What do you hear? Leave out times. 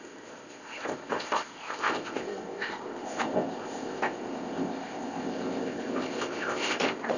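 A wooden fascia board being knocked and clamped into place under a bunk bed: a run of knocks, clicks and clatters as the board is handled and quick-grip bar clamps are tightened.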